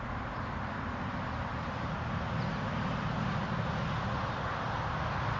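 Steady outdoor background noise: a low rumble with an even hiss above it.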